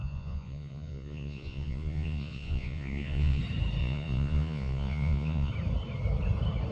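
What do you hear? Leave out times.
Outdoor ambience: a steady low rumble, with short high chirps repeating faintly above it.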